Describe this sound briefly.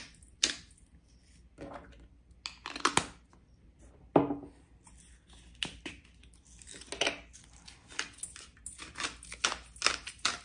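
Hand-twisted salt and pepper grinder grinding.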